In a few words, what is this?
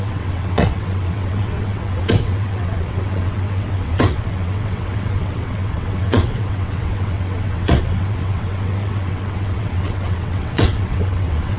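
knocks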